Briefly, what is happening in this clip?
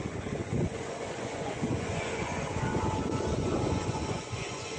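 Gusty wind buffeting the microphone: an uneven, rumbling noise that rises and falls throughout, with faint steady tones beneath.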